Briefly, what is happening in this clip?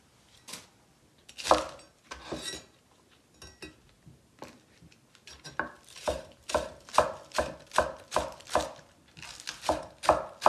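Chinese cleaver chopping green onions on a wooden cutting board.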